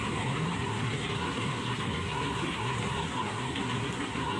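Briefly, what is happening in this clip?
Malkit 997 combine harvester running under load as it cuts standing wheat: a steady, dense mechanical din of engine and harvesting machinery.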